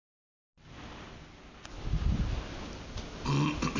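Heavy rain and wind of a summer downpour, a steady hiss that starts a moment in, with a deep rumble swelling from about two seconds in. Near the end a short low grunt-like voice sound.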